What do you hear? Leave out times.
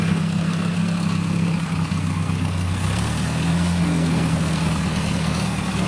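1956 Ford tractor engine running steadily, changing speed a couple of times.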